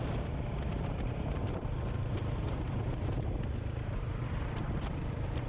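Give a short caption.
Royal Enfield Hunter 350's single-cylinder engine running steadily under way, with wind rushing over the microphone.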